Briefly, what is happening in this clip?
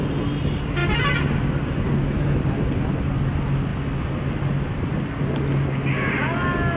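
Indistinct voices of players and onlookers over outdoor background noise.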